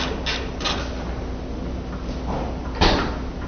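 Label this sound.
ratchet wrench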